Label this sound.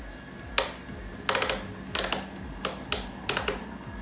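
Thermomix controls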